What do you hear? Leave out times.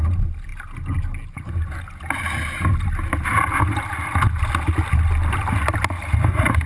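Lake water slapping and splashing against the hull of a Sunfish sailboat under way, with wind buffeting the microphone as an uneven low rumble.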